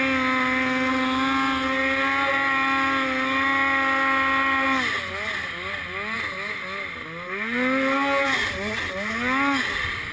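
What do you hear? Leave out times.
Turbocharged Polaris two-stroke snowmobile engine pulling a steep hill climb.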